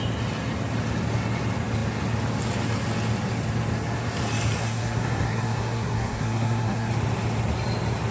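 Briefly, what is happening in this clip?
Wirtgen W1000 cold milling machine's diesel engine running steadily with a deep drone as the machine mills off the old asphalt road surface, mixed with street traffic.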